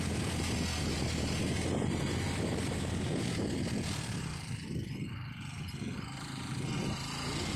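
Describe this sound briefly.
Small motorcycle's engine running while riding along a rough concrete path.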